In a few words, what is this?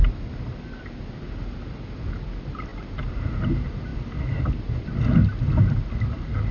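water splashing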